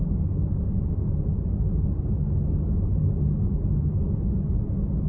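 Steady low rumble of engine and road noise inside the cabin of a car being driven.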